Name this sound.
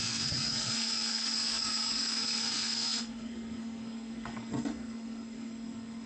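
drill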